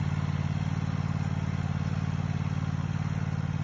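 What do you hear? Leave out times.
Cub Cadet riding lawn mower's engine running steadily with a low hum, fading slowly as the mower drives off.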